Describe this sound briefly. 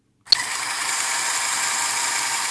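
Lego Technic chain-and-sprocket gear model driven by a Lego Powered Up electric motor.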